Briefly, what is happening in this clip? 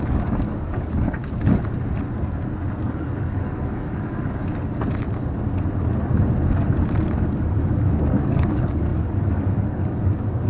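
Cabin noise of a 2020 Toyota RAV4 XLE driving slowly on a dirt and sand trail: a steady low rumble of engine and tyres, with scattered knocks and rattles as it rides over the rough track.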